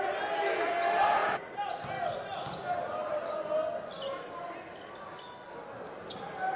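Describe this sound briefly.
A basketball dribbling and bouncing on a gym's hardwood court, with a steady murmur of crowd voices in the echoing hall and a few sharper thuds.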